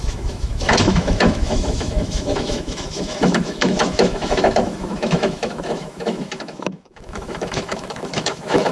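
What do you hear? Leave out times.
Lock rods and cables inside a Toyota Yaris door rattling and clicking against the door's sheet metal as they are unhooked and pulled out by hand.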